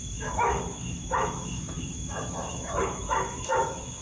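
Crickets trilling steadily and high-pitched, with a series of soft, short sounds coming every half second or so.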